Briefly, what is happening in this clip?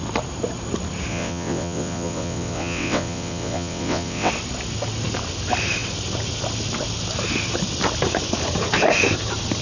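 A large dog chewing a treat and smacking its lips, a run of small irregular wet clicks, over a steady high insect buzz.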